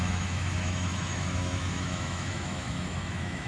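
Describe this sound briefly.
The skydiving jump plane's engine and propeller running steadily, with a steady high whine over the low engine note. It slowly grows fainter.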